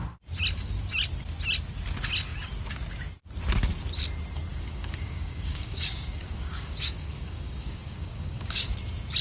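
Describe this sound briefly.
Yellow-vented bulbul nestling begging for food: short, high chirps repeated in quick runs, over and over.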